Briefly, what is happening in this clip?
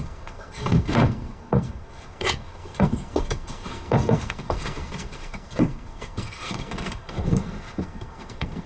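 Plywood divider panels being test-fitted and shifted on a wooden overhead-cabinet frame: irregular wooden knocks and clunks with some scraping.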